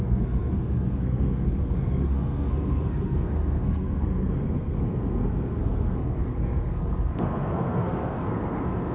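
Inside the cabin of a Honda Civic Si cruising at about 38 mph: steady low engine and road rumble.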